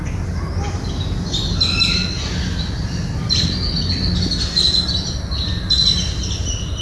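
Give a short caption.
Small songbirds chirping and singing, many short high calls scattered throughout, over a steady low background rumble.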